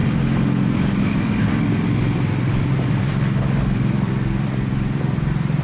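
An engine running steadily, a low, even hum that holds one pitch.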